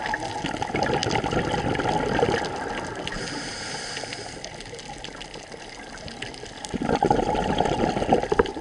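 Underwater scuba breathing: a diver's regulator exhaling two bursts of bubbles, about six seconds apart, over a steady low underwater rush.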